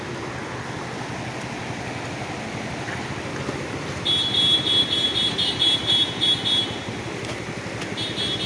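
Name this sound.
motorcycle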